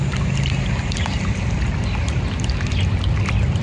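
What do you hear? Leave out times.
Small fountain in a stone birdbath bubbling and trickling steadily, full of fine splashes, over a low steady hum.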